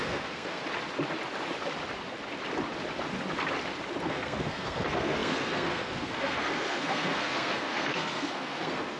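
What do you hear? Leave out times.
Wind buffeting the microphone over water rushing and splashing along the hull of a small clinker-built sailing dinghy under way in a choppy sea, coming in uneven surges.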